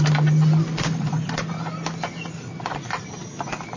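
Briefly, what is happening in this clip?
Scattered metallic clicks and taps of an old ceiling fan stator and its steel shaft being handled and knocked against a concrete floor while its copper windings are stripped.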